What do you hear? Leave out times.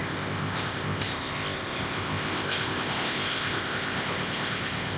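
Steady street traffic noise with a continuous low rumble of passing vehicles.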